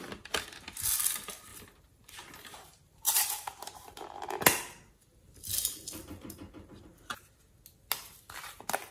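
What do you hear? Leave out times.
Small plastic containers of slime ingredients being handled: sequins and glitter tipped into a glass dish, a plastic tub squeezed, and a plastic case prised open. The result is irregular taps, clicks and crinkling.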